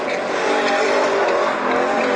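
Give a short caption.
BMW E30 drifting: its engine revs up and down at high revs while the tyres squeal and skid.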